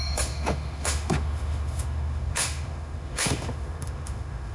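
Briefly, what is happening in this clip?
Machete chopping into the husk of a young green coconut to open the top.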